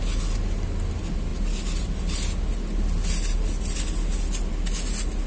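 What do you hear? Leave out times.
Small kitchen knife peeling the skin off an apple wedge: an irregular run of short cutting strokes in uneven bunches, over a steady low background rumble.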